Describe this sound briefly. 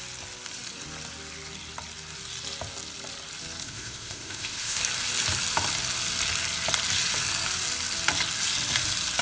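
Food frying and sizzling in hot oil in a pan while it is stirred.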